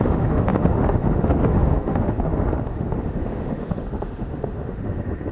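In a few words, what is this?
road traffic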